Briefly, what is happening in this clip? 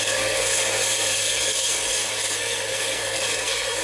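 Parkside combination bench grinder and belt sander running steadily, with a small steel screwdriver tip being ground on the abrasive belt. The grinding rasp comes in short spells.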